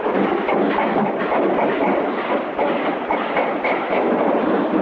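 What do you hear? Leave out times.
Car assembly-line din: continuous machinery noise thick with metallic clanks and knocks from bare steel car bodies and equipment.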